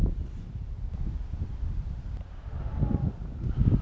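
Wind buffeting the microphone, an uneven low rumble, with a faint voice about three seconds in.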